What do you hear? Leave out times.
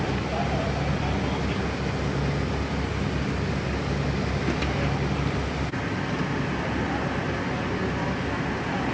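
Fire engines running, a steady low engine drone, with faint indistinct voices.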